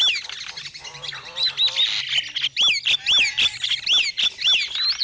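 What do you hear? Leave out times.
Javan mynas (jalak kebo) calling noisily: many harsh squawks and chattering notes overlapping, thinning out for a moment now and then. This is a lure recording, played to draw wild mynas in.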